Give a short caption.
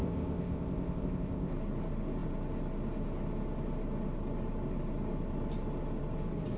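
Diesel engine of a 2005 Mercedes-Benz Citaro O530G articulated bus, heard from on board, running steadily at an even pitch with no revving or gear changes.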